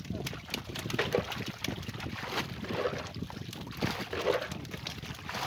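Water splashing and sloshing around a bamboo-pole fish trap being worked over the side of a wooden canoe, with small knocks against the hull.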